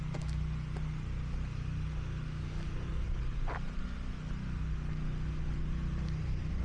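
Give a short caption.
A steady low engine hum, with faint short high chirps and a few light clicks over it.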